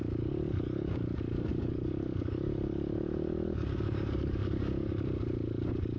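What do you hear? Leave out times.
2009 Honda CRF250R single-cylinder four-stroke dirt bike engine running under way on the trail.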